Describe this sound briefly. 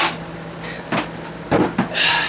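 Knocks and clunks of a metal machine frame being lifted down and set on the floor.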